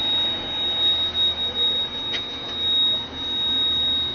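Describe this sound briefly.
Over-voltage alarm buzzing with a steady, high-pitched tone that does not let up: it signals an over-voltage condition in the repeater shack's equipment that is awaiting repair.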